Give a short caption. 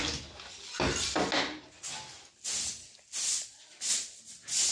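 A trowel scraping plaster in a shallow bowl in short repeated strokes.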